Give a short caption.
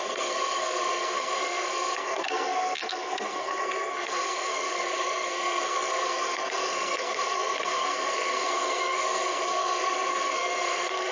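Sandblast cabinet's blast gun hissing steadily with a thin whine as abrasive grit strips a shotgun's metal parts down to bare metal.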